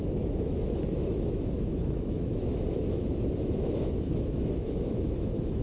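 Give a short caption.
Wind buffeting the action camera's microphone on a fast downhill ride. It is a steady, deep rumble with no break.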